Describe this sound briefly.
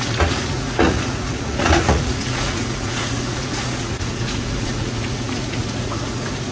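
Minced beef sizzling loudly in a pan as it is stirred with a wooden spoon.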